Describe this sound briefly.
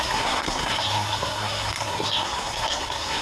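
Seafood-boil broth boiling in a large pot over an outdoor propane burner, a steady bubbling hiss, with scattered light clicks of metal tongs against crab and lobster shells.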